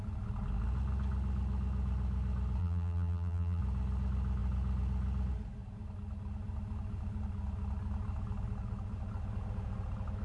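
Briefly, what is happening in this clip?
A 1985 Camaro IROC-Z's 305 Tuned Port Injection V8 (LB9) with a Lunati Voodoo flat-tappet cam, heard from behind the car through a stock-type muffler.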